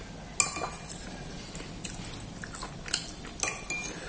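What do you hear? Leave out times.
A metal spoon clinking and scraping against a ceramic soup bowl in irregular sharp taps as clear spinach soup is eaten, with chewing and sipping between the taps.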